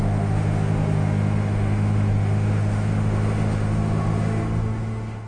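Off-road 4x4's engine running at steady low revs as the vehicle crawls along a dirt track, a constant low drone with road and outside noise over it, fading away near the end.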